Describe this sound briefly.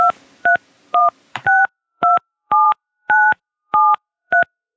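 Touch-tone phone keypad dialing a number.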